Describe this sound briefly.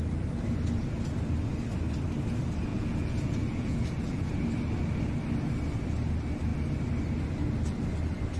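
Shinkansen bullet train running, heard from inside the passenger cabin: a steady low rumble with a faint high whine that fades in and out.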